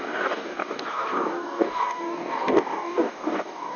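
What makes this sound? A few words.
motor hum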